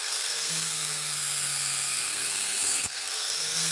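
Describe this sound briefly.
Handheld electric angle grinder with an abrasive disc grinding a steel knife blade, its motor whining steadily.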